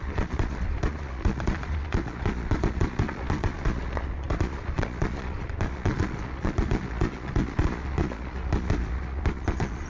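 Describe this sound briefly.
Fireworks display.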